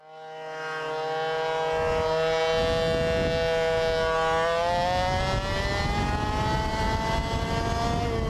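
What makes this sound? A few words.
motorcycle engine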